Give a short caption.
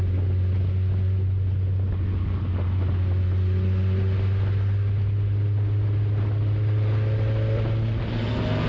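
Four-cylinder engine of an Econo4 dirt-track race car heard from inside its cabin, running hard under load.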